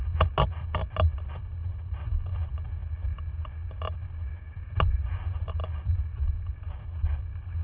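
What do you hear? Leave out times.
Windsurf board sailing over chop: a steady low rumble of wind on the microphone, with frequent sharp knocks and splashes as the hull slaps the water.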